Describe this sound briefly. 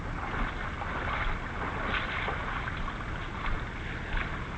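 Steps wading and splashing through a shallow creek, water sloshing around the legs at an irregular pace, with a steady low rumble on the body-worn microphone underneath.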